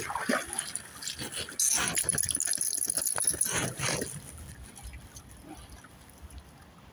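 Belgian Malinois–American Akita cross panting: a run of quick, noisy breaths starting about two seconds in and dying away after about four seconds.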